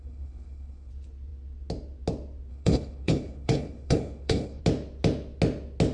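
Steel ball-peen hammer striking a thin metal rod used as a drift, driving the motor housing out of a pneumatic pencil grinder's body set on concrete. Two light taps, then nine hard, even blows at about two and a half a second.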